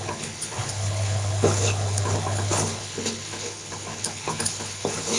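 Wooden spatula stirring crumbly white sorghum puttu in a perforated steel vessel: soft scrapes and light taps of wood on metal. A low steady hum underneath stops about three seconds in.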